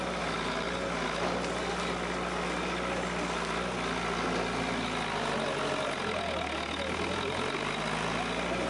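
A motor vehicle's engine idling steadily, its low hum shifting pitch a few times, with voices faint in the background.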